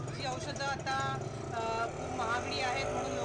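A woman talking over street traffic, with a motor vehicle's engine running steadily nearby. About two and a half seconds in, the engine note rises as it speeds up.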